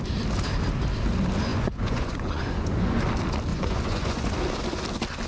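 Mountain bike descending a dirt forest trail: wind buffeting the action camera's microphone over tyre rumble, with rattles and knocks from the bike over bumps, one sharp knock about one and a half seconds in. The noise eases off near the end as the bike slows.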